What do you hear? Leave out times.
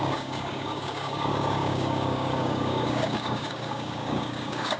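A vehicle's engine running steadily while driving.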